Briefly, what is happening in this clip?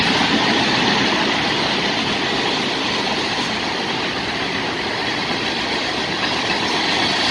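Freight cars of a mixed freight train (tank cars, covered hoppers, boxcars) rolling past, a steady noise of steel wheels running on the rails.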